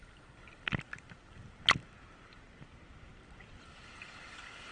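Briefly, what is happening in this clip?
Shallow waves sloshing over and around a GoPro action camera held partly underwater, the water knocking and crackling against its housing.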